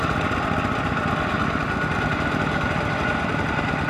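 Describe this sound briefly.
Kubota ZT120 single-cylinder diesel engine of a two-wheel walking tractor running steadily with a rapid, even beat. It is under load, pulling a trailer as its cage wheels churn through mud and water.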